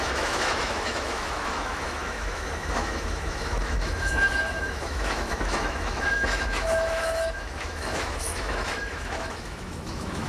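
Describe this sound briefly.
Vintage vicinal (light-railway) tram running along its track, heard from on board: a steady low rumble of wheels on rail, with a few brief high tones here and there.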